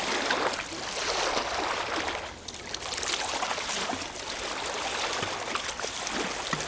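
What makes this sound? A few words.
lake waves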